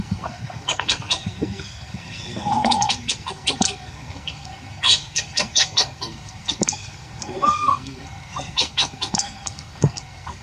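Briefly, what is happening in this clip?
Baby macaque crying with short, high-pitched squeaks.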